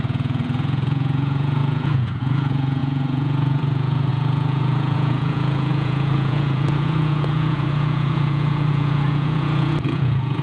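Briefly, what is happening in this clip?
Motorcycle engine running as the vehicle rides along, with a steady low hum that dips briefly in pitch a few times.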